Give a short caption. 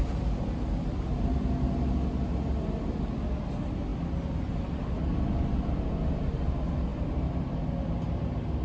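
Solaris Urbino III city bus engine and drivetrain running, heard from inside the passenger cabin.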